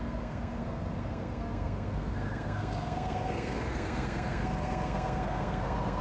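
Road traffic with a minibus engine approaching, a steady low rumble that grows gradually louder towards the end.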